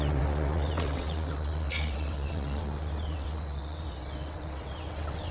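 Outdoor ambience: insects droning steadily in high, even tones, with a few faint short bird chirps over a low steady hum, and one sharp click about one and a half seconds in.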